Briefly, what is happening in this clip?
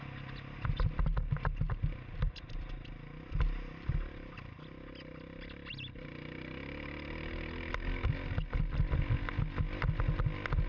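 Dirt bike engine running hard on a motocross track.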